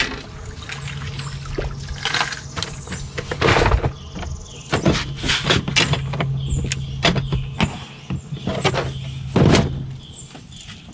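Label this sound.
trolling motor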